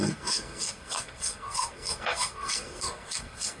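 Fingers twisting the front section of a Nikkor 50mm f/1.2 lens by hand: a faint, quick series of short dry rubbing strokes, about three a second, with one brief squeak about two seconds in.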